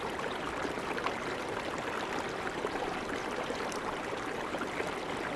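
Steady rushing, splashing water that cuts off suddenly near the end.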